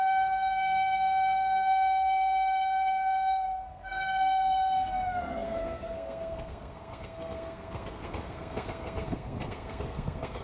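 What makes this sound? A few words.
train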